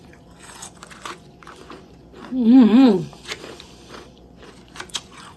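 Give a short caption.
Close-up crunchy chewing and biting of a salad with lettuce and tortilla chips, many short crackles scattered throughout.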